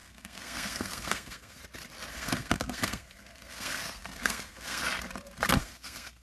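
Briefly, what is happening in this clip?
A wet, soapy foam sponge squeezed and wrung over and over by gloved hands, each squeeze a swell of wet squelching with sharp little clicks and pops, with water running off it.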